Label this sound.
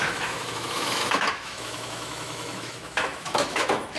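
sewing machine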